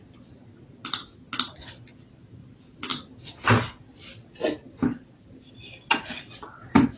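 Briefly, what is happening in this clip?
Scattered short clicks of a computer mouse and keyboard while an address is typed into a map search.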